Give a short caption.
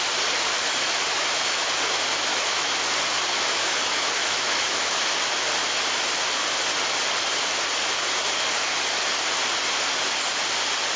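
Steady rushing noise of flowing water.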